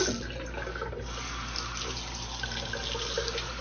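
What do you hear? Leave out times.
Bathroom sink tap running, with water splashing as a face is rinsed with cupped hands.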